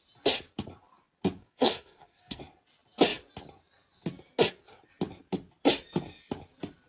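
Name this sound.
dog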